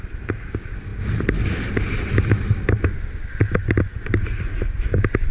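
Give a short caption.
Wind rumbling and buffeting on a body-mounted action camera's microphone during a fast ski descent, with the skis hissing and scraping over snow.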